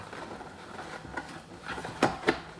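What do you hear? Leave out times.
Cheap cardboard storage boxes being handled: irregular knocks, taps and rubbing of cardboard as the boxes are moved and their lids fitted on and off.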